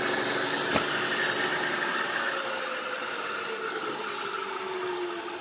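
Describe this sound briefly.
Table saw running and ripping through a glued-up hardwood cutting board.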